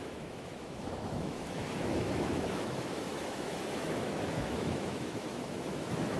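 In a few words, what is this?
rushing noise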